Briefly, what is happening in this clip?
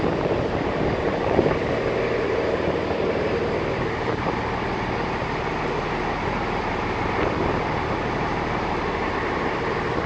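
Diesel passenger trains standing at the platform with their engines running: a steady, even mechanical hum.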